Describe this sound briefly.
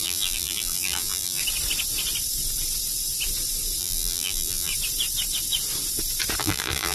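Domestic duckling peeping in runs of short high chirps over the steady hiss of a tap running into a water-filled kitchen sink.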